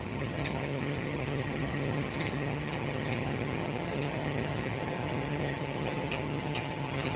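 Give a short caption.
Inside a moving city bus: a steady engine and road rumble, with rattling and clicking from the bus's fittings and a faint steady whine.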